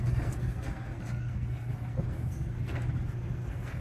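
Chamberlain LiftMaster garage door opener running as it raises the door: a steady low motor hum with a few light clicks and rattles from the door.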